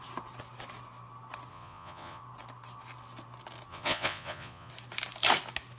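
A glued cardboard blind box being torn open by hand, its top ripped off. There are a few light scrapes and crackles, then a quick run of loud rips about four to five and a half seconds in.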